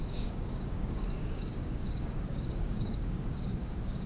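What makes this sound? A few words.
cricket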